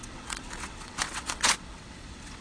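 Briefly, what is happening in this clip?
GAN 356 X magnetic 3x3 speed cube, factory-lubricated, having its layers turned by hand: quiet plastic clicks and clacks in irregular flurries.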